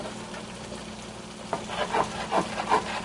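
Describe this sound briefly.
Knife cutting feta cheese into small pieces.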